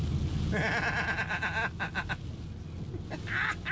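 A man laughing in two bouts, from about a second in and again near the end, over the steady low rumble of a moving vehicle heard from inside its cabin.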